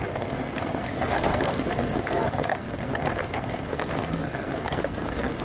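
Heavy rain falling steadily, with many sharp, irregular drop hits close to the microphone.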